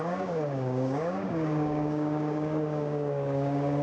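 Tohatsu M50D2S two-stroke outboard driving a water jet, running hard. Its pitch rises and falls twice in the first second and a half as the boat climbs through rapids, then holds steady.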